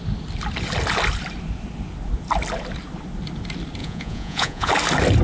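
Hooked smallmouth bass splashing at the surface as it is fought toward the boat: a few short splashes, the loudest about four and a half seconds in, over a low rumble of wind on the microphone.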